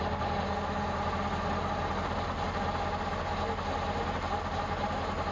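Gostaresh Machine rice combine harvester running steadily, its engine and machinery humming as it unloads threshed rice through its discharge tube into a sack.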